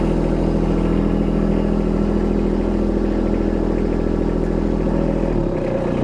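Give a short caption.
Kubota B-series compact tractor's three-cylinder diesel engine running steadily as the tractor backs away.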